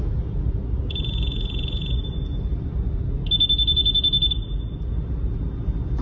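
PD140 handheld metal detector sounding its high-pitched alarm as it is passed over small metal items, signalling that it has detected metal. It gives a steady tone about half a second in, then a louder, fast-pulsing tone of about ten beeps a second near the middle.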